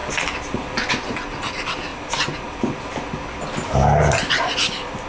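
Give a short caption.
A pug and a small puppy play-fighting.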